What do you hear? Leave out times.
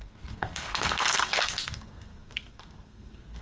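Slime being handled by hand: clear glitter slime kneaded with a dense crackle of quick clicks.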